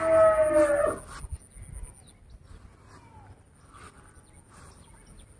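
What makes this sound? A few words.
farm animal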